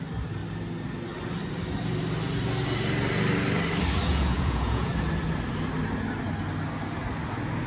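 A motor vehicle passing on a town street: its tyre and engine noise swells to a peak around the middle and then fades, over a steady low rumble.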